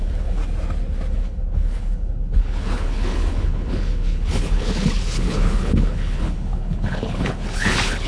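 Cloth rustling and handling noise as the bunk's bedding is moved, with a sharp knock about five and a half seconds in and a louder scraping rustle near the end. A steady low hum of the ferry runs underneath.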